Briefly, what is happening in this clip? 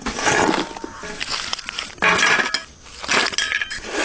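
Firecrackers in paper and plastic wrappers being handled and dropped into a pit in sandy ground.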